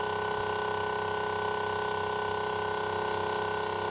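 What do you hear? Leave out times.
TWO STAR HT25L-15A 12 V DC reciprocating-piston air compressor running steadily under load, with an even drone that holds one pitch throughout. It is late in filling its air tank, working against a pressure of about 7 to 8 kg/cm².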